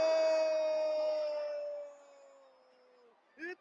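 A futsal narrator's drawn-out "Goooool" shout calling a goal, held on one steady note. It fades out over about a second and stops just after three seconds in. Near the end he starts talking again.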